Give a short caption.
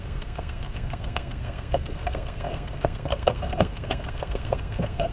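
Ratchet wrench clicking while bolts are loosened in an engine bay.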